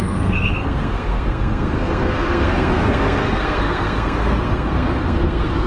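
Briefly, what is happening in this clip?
Motorcycle running at speed, its engine drone mixed with a steady rush of wind over the microphone.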